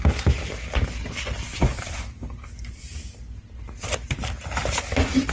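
A recipe binder and its box being handled on a wooden floor: a string of light knocks and rustles, with a quieter pause in the middle and a cluster of sharper knocks near the end.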